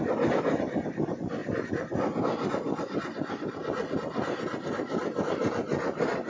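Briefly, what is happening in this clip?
Orange wax crayon rubbing on a paper sheet in quick short strokes, all in the same direction: a faint, steady scratchy rasp.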